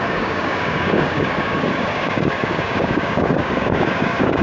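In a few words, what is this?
engine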